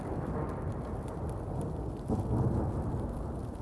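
Steady, low, thunder-like rumbling roar, with a louder swell a little over halfway through.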